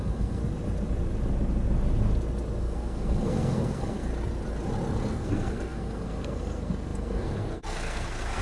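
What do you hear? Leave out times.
Car engine and road noise heard from inside the cabin as the car drives slowly along a lane.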